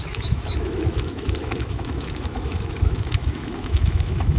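Power wheelchair rolling along a gravel path: a low rumble of tyres and motor on the grit, with scattered small crunches and clicks, swelling louder in the second half. A rapid series of high chirps, about four a second, stops about half a second in.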